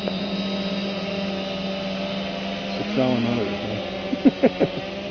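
Mini H-frame quadcopter hovering at a distance, its small electric motors and propellers giving a steady droning hum.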